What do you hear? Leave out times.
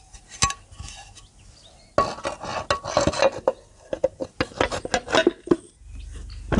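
Metal scooter-engine parts and hand tools clinking, knocking and clattering in short bursts as the aluminium variator cover is fitted onto a Honda Tact AB07 engine.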